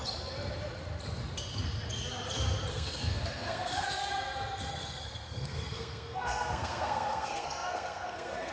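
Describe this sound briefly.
Indoor basketball game on a hardwood court: a basketball bouncing on the floor.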